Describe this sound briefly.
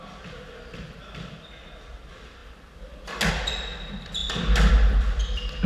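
A squash rally: sharp racket strikes and the ball hitting the court walls at an irregular pace, with shoes squeaking on the wooden floor, all echoing in the enclosed court.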